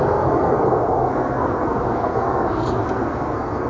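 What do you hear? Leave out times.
Swiss Boeing 777-300ER airliner passing overhead.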